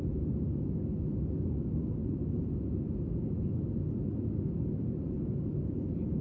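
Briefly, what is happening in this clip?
Steady cabin noise inside an Airbus A320 in flight: an even, low rumble of engines and airflow.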